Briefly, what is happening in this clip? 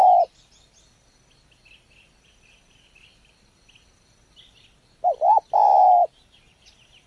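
Spotted doves cooing in repeated phrases of several low coos.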